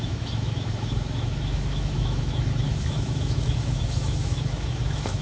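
A steady low engine hum, with a faint high ticking repeating a few times a second.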